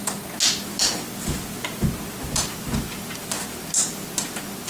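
A toddler's small hands clapping: a series of light, sharp claps at an uneven pace and of uneven loudness. A few dull low knocks fall among them.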